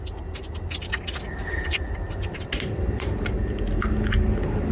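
Foil seal on a small plastic bottle of bubble liquid being picked at and torn open: faint, irregular crinkles and sharp clicks.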